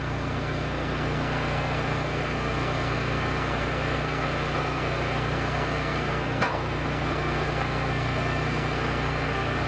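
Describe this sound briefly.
Engine of a Wolfe Ridge compact commercial hydraulic log splitter running steadily at a constant speed, with a few sharp knocks of log rounds being set onto its steel rack and table.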